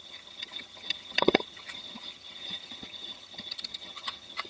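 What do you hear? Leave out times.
Mountain bike rolling over a dirt and gravel trail: faint tyre crunch with scattered rattles and knocks as the bike jolts over bumps.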